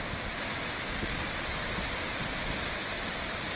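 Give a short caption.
Waterfall pouring over a rock ledge into a pool: a steady rush of falling water.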